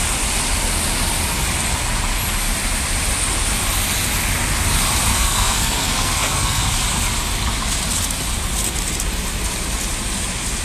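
Steady road traffic noise: cars passing close by on a wet road, with tyre hiss and low engine rumble.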